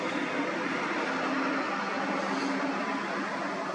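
Steady background noise of distant vehicles, with a faint low hum that comes and goes.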